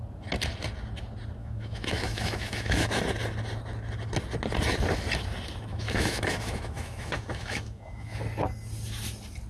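Irregular rustling, scraping and sharp clicks, as of things being handled or moved about, over a steady low hum.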